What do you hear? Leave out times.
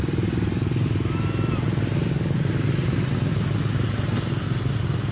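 A steady low motor-vehicle engine drone running without change.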